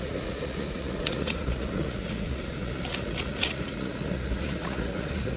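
Strong wind buffeting the microphone: a steady, uneven low rumble, with a few faint ticks about a second in and again around three seconds in.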